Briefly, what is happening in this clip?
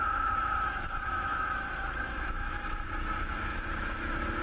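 Sodi RX7 rental go-kart engine running at full throttle, its pitch rising and falling as the kart accelerates out of corners and slows into them.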